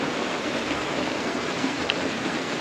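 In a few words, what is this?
waterfall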